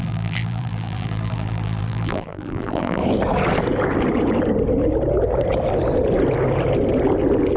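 Boat engine running steadily under splashing water at the surface. About two seconds in, the microphone plunges underwater and the sound turns to muffled, churning rushes of water and bubbles, dull and without any high end.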